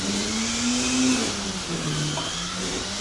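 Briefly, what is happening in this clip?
A faint engine hum whose pitch slowly rises and falls.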